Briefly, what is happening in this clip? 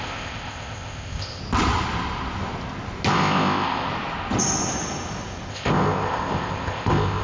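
Wallyball ball being struck by hands and rebounding off the court walls and floor.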